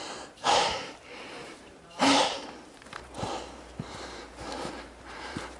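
A hiker breathing hard while climbing a steep slope with a loaded pack. There are two loud puffing breaths, about a second in and just after two seconds, then quieter breaths and a few light knocks.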